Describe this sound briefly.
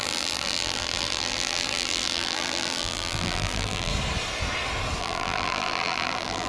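An oxy-acetylene torch flame hisses steadily as it heats a bent steel truck chassis rail.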